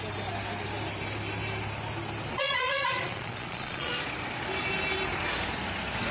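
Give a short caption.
Street traffic passing close by: a motor vehicle engine running steadily.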